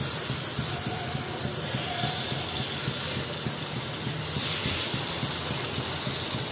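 Batter sizzling with a steady hiss as it is poured into the hot, oiled wells of a cast-iron kuzhi paniyaram pan; the hiss grows louder about two-thirds of the way through as more wells are filled.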